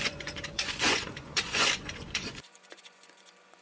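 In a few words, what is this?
book pages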